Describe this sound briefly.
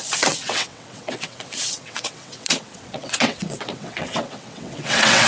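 Scattered light knocks and clicks as a large wooden IKEA PAX wardrobe-frame display case is handled.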